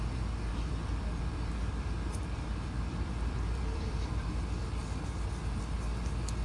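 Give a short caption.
Steady low background rumble with a light hiss, even throughout.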